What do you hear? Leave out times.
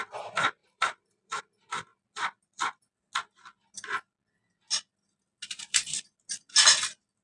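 Kitchen knife cutting onion and green chillies down onto a plastic cutting board.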